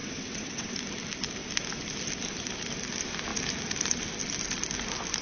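Steak burger patty frying in rice bran oil in a pan on a portable gas stove: a steady, quiet sizzle with fine crackles that grow busier near the end.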